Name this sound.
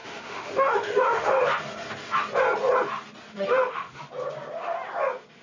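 dog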